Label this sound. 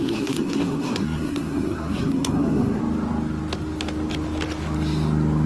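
plastic bag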